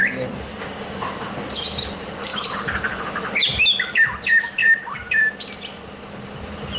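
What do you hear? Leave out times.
Caged white-rumped shamas (murai batu) singing without a break: varied whistled phrases, fast rattling trills and sharp clicking calls, one phrase following another.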